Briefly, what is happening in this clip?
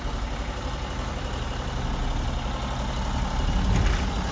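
Norwood portable bandsaw mill running, its engine steady under load and the band blade hissing through a log.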